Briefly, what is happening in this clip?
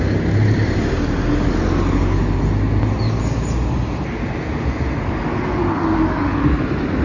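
Cars passing on a road.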